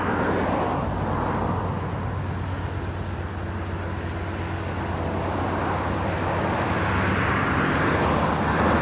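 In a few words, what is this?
airplane engine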